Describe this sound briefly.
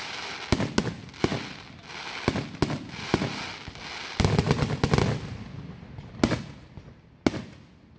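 Aerial fireworks shells bursting one after another in a string of sharp booms.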